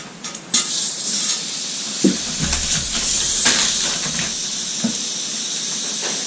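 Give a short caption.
Air hissing and water spitting out of a cast-iron radiator's bleed valve into a bucket as the radiator is bled, purging air from the refilled hot-water heating system.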